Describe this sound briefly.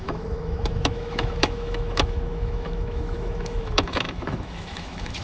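Electric trolling motor whining.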